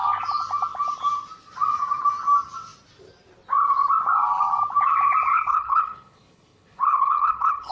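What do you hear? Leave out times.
Zebra dove (perkutut) cooing: about eight phrases, each a rapid run of short pulsed coo notes, with brief pauses between them.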